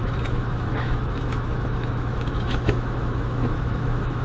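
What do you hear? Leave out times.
A few faint, light clicks of small metal parts of a mechanical fuel pump being handled with a screwdriver, over a steady low hum.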